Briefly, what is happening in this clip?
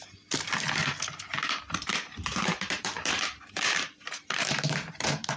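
Hard plastic toy building pieces clattering and knocking as they are handled and set down on a table, mixed with the crinkle of a plastic bag.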